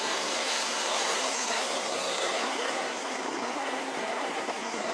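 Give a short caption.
A 700 series Hikari Rail Star shinkansen pulls out along the platform: a steady rush of wheel and air noise, with a motor whine that rises in pitch as it gathers speed.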